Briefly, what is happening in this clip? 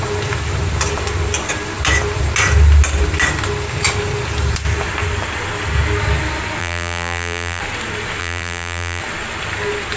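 Chopped onions and dried red chillies sizzling in oil in a kadai, with a steel ladle clicking and scraping against the pan as they are stirred.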